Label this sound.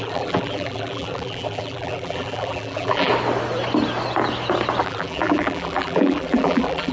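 footsteps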